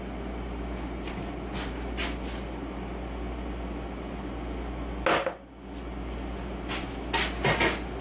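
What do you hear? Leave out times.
Knocks and clatters of kitchen items and cupboards being handled.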